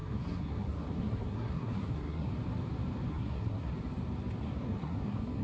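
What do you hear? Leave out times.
Steady cabin noise inside an Embraer E175 on its instrument approach: rushing air and the hum of its GE CF34-8E turbofan engines, with a constant low drone throughout.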